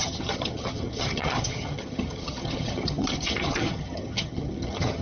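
Papers being handled at a desk: a series of short rustles and light knocks, busiest around one and a half seconds in and again around three and a half seconds in.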